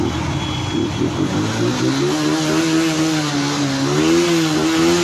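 Motorcycle engine being revved: from about one and a half seconds in its note climbs, wavers up and down, and rises again near the end, over the steady noise of other engines.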